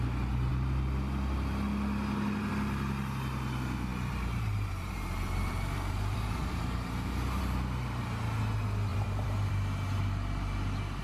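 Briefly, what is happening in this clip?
New Flyer D40LF transit bus's Cummins ISC diesel engine running and pulling away, its note rising and falling in steps through the Voith automatic transmission.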